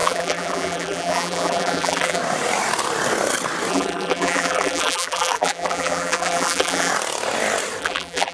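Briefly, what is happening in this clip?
Skateboard wheels rolling and scraping across a concrete bowl, with sharp clacks of the board and trucks against the concrete.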